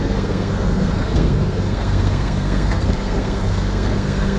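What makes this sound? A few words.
outboard motor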